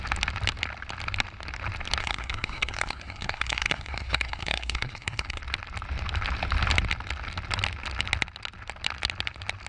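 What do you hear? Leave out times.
Heavy rain spattering on a motorcycle-mounted camera while riding, a dense crackle of drops over a steady rush, with a low rumble of wind and the Yamaha XTZ 125's engine beneath.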